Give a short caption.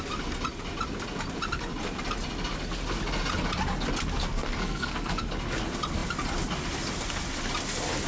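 Land Rover engine running at low speed as the vehicle crawls over a rocky track, a steady low rumble with frequent clicks and knocks through it.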